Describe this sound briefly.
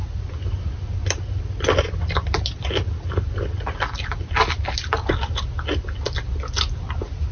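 A person eating with a fork from a plastic container.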